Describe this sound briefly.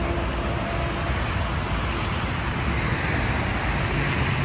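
Steady noise of road traffic passing on a nearby motorway, even in loudness.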